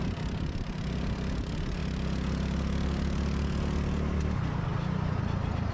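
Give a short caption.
Kart engine running hard around a lap. The revs climb repeatedly and drop off between climbs, as the kart accelerates out of corners and slows for the next one.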